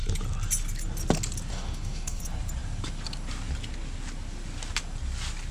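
Handling noise from a camera being moved through a car's back seat and out the open door: a steady low rumble with scattered light clicks and rattles.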